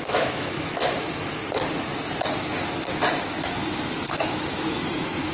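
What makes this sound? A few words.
slime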